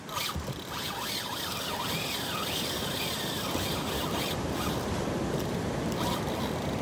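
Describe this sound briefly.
Surf breaking and washing up the beach, with wind on the microphone.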